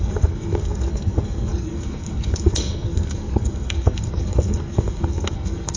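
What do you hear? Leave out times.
Campfire burning: wood crackling and popping at irregular intervals over a steady low noise of the flames, with one louder pop late on.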